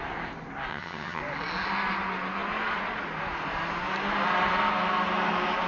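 Subaru Impreza WRX STI rally car's turbocharged flat-four engine running as the car approaches, growing steadily louder over the first four seconds or so.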